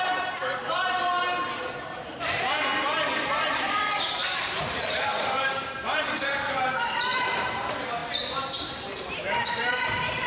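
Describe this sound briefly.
A basketball bouncing on a gym's hardwood floor during play, several bounces echoing in a large hall. Players' and spectators' voices are heard nearly throughout.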